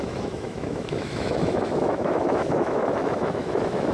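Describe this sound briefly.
Strong wind buffeting the microphone over a steady rush of sea water, as on a camera carried along while kitesurfing. It is a loud, unbroken roar with no engine tone in it.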